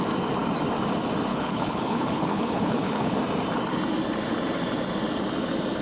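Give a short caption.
Steady rushing roar of a Coleman camp stove's gas burner running full under a steaming pot, with a few light clicks.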